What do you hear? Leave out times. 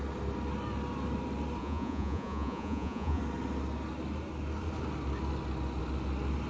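Two diesel farm tractors, one a Massey Ferguson, running hard at full throttle under heavy load as they pull against each other in a tug-of-war, with rear tyres spinning and digging into the dirt. The engine noise is steady and loud throughout.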